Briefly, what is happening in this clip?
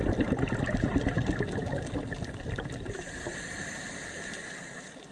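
Scuba diver breathing through a regulator underwater.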